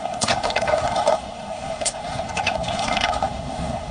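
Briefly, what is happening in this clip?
Irregular clicks, taps and light rattles of a computer motherboard and its screws being handled as the Amstrad CPC464's circuit board is unscrewed and lifted out of its plastic case.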